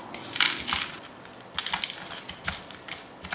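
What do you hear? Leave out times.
Cornstarch being rubbed by hand over a scored raw potato in a glass bowl.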